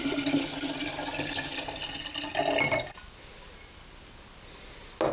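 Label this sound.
liquid pouring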